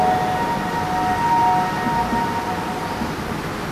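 A faint, steady high tone of two notes held together that fades out after about two and a half seconds, over low room noise.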